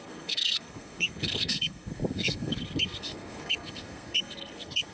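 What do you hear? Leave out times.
Seabirds calling at a colony, many short calls overlapping.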